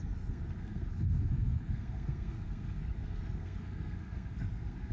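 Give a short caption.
Outdoor city park ambience: a steady low rumble of traffic.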